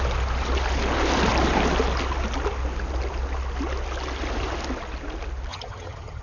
The city was flooded during the night, because of a very big storm in the city of Genappe. Normally on this place there's no river, but this morning there's water and waves.